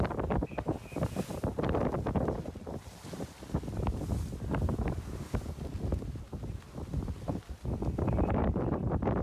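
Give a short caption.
Wind buffeting the microphone over the rush of water and spray along the hull of a heeled sailing yacht driving through the sea.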